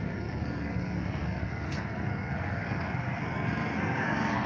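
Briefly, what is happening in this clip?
Road traffic on a main road.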